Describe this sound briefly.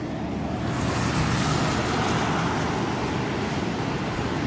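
Hurricane wind and rain outdoors.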